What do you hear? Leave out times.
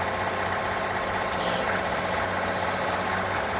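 John Deere compact tractor engine running under throttle, driving a John Deere 665 rototiller whose tines spin at its shallowest setting, barely scratching the surface.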